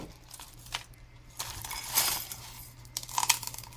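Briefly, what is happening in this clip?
Egg frozen hard in liquid nitrogen breaking apart and spilling in pieces from a foam cup onto a plate.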